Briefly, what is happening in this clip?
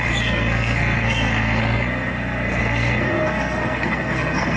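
Heavy diesel machinery working.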